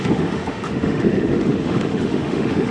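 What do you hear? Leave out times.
Wind buffeting the microphone as a steady low rumble, with small scattered splashes of choppy lake water lapping at the moored boat and dock.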